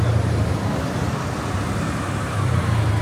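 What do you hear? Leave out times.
Street traffic running past.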